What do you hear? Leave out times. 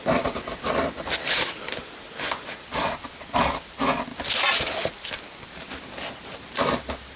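A metal-tipped stylus drawn along a steel ruler, scoring lines into cardstock.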